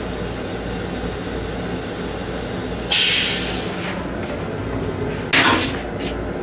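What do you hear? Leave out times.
Steady hum inside a Metro-North M7 railcar restroom.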